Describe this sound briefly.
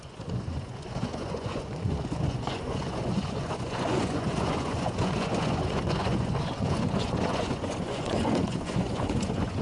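Wooden reindeer sled scraping and rattling over snow and rock as reindeer pull it, with occasional sharp knocks and wind buffeting the microphone.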